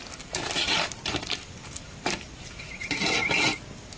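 Wet ripe jackfruit pulp squished and rubbed by hand against a perforated steel sieve, in soft, irregular squelchy bursts.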